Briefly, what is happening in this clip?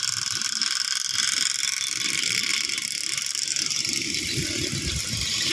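A small engine running with a steady mechanical rattle.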